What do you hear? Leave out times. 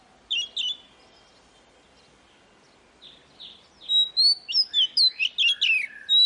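Oriental magpie-robin singing: short phrases of clear, sharp whistled notes that slide up and down, with pauses between them.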